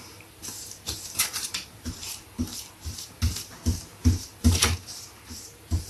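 Paintbrush dabbing and stroking paint onto paper: a faint train of short taps and scratchy strokes, about two a second.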